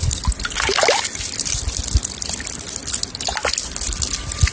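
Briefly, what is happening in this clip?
Water pouring from the open end of a pipe onto rocks, a steady trickle with several brief louder splashes as a hand breaks the stream.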